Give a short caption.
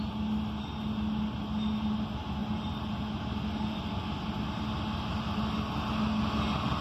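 Diesel locomotive of an approaching CSX freight train: a steady low engine drone over a rumble, growing slowly louder as the train nears.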